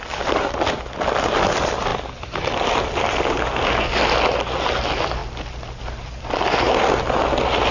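Dry mortar mix pouring out of paper bags into a steel mixer hopper: a rushing hiss in three long swells, with the paper sacks rustling.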